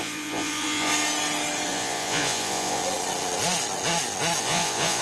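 Small glow-fuel engine of a radio-controlled car being started and running, a loud, high-pitched buzz. The pitch steps down about two and a half seconds in, then rises and falls in several quick swells near the end before cutting off suddenly.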